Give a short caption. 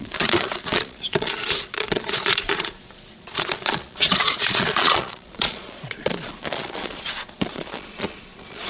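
Clip-lead wires of an electroacupuncture unit handled and untangled by hand, making an irregular run of rustling, crinkling and clicking noises.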